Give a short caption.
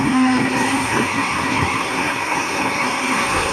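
JCB 3DX backhoe loader's diesel engine running steadily under load.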